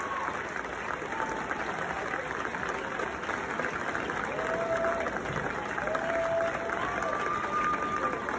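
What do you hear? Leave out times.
Audience applauding steadily in a large, echoing gymnasium, with scattered whoops and voices over the clapping.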